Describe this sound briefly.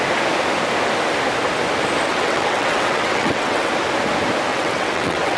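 Steady roar of a large waterfall: the High Falls of the Genesee River, water rushing unbroken and at an even level.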